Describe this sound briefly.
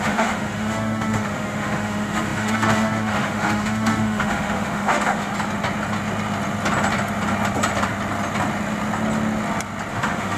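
Hitachi EX200-1 hydraulic excavator's diesel engine running steadily while it works, with scattered sharp clanks and knocks from the machine several times.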